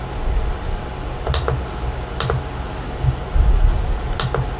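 Computer mouse clicking three times, each click a quick press-and-release pair, about 1.3, 2.3 and 4.3 seconds in, over a faint low hum.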